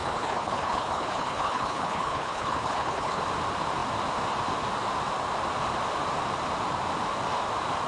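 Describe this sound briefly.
Steady hiss of static from the analog FPV video link's receiver, an even noise with no engine tone in it.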